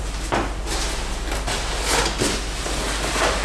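A dog stepping onto a padded pet bed: a couple of light knocks from paws and claws, with soft rustling of the cushion.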